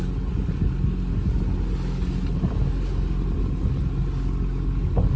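Boat engine running steadily, with wind buffeting the microphone; a small knock about four and a half seconds in.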